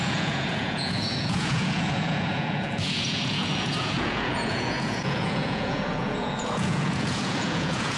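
Volleyballs being hit and bouncing on a sports hall floor during team practice, the hits coming every second or two over a steady hall din.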